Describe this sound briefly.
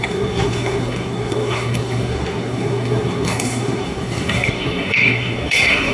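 Tableware clinking during a meal.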